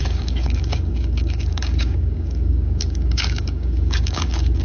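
Foil Pokémon booster pack wrapper crinkling and being torn open by hand, a run of short sharp crackles and rustles, over a steady low hum.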